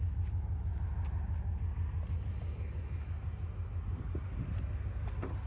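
The Suburban's swapped-in LS V8 idling with a steady, deep rumble through its headers.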